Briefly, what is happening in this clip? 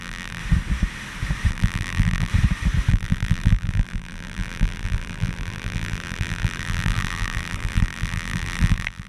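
Wind buffeting the action camera's microphone during a fast ski descent, an uneven low rumble, with the steady hiss of skis running over groomed snow. The sound drops for a moment several times.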